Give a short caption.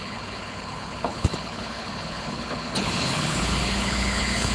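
Refuse collection truck's diesel engine idling, with scattered knocks and rattles from a large four-wheeled wheelie bin rolled over block paving.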